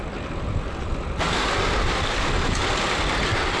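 Wind on a bike-mounted camera's microphone and road-bike tyres rolling on tarmac while riding, a steady rushing noise that turns brighter and hissier abruptly about one and a half seconds in.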